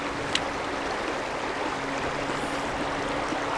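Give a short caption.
Shallow river flowing steadily over stones.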